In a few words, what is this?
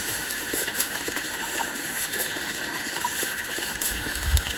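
water flow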